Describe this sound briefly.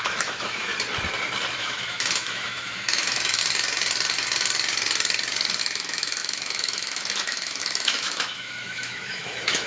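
Battery-operated toy train engine running along plastic track: a steady geared motor whirr after a few clicks as the engine is handled.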